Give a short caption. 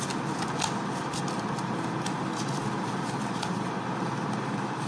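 Paper banknotes rustling and ticking faintly as fingers leaf through a stack of Saudi riyal notes.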